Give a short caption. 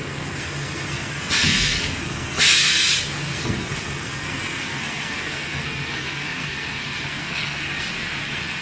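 High-frequency PVC welding machine running with a steady low hum, broken by several short hisses of compressed air, mostly in pairs, as its pneumatic cylinders press the welding die down and let it up again.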